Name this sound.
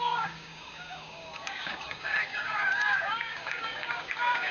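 shouting voices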